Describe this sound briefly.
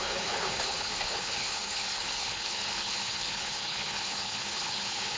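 Wilesco D22 model steam engine.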